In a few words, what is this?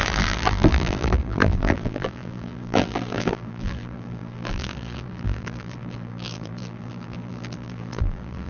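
wrapper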